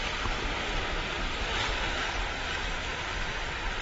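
Sea waves washing and breaking over shoreline rocks, a steady hiss of surf, with wind buffeting the microphone as a fluttering low rumble.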